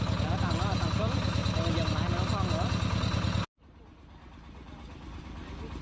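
Engine of a small bored-pile drilling rig running steadily with a fast, even beat, voices faintly over it. It cuts off abruptly a little under three and a half seconds in, leaving a much quieter outdoor background.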